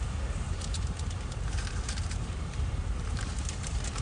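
Steady low rumble of a car idling, heard inside the cabin, with a few short clicks and crunches from someone eating a toasted grilled cheese sandwich.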